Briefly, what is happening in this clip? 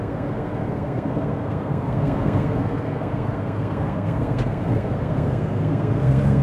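Motorhome on the motorway, heard from inside the cab: steady engine and road noise.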